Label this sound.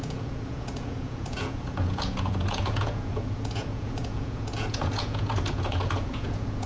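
computer keyboard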